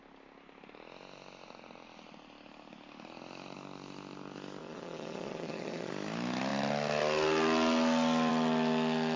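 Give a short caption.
Engine and propeller of a 40% scale Aeroworks Carbon Cub radio-control airplane in flight.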